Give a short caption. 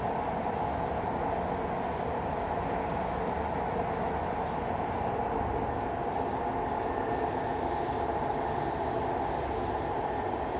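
In-car running noise of a Kawasaki Heavy Industries C151 metro train under way: a steady loud rumble of wheels on rail with a hum.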